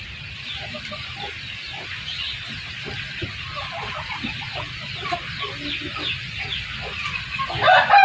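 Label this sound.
rooster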